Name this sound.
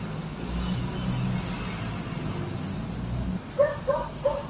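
animal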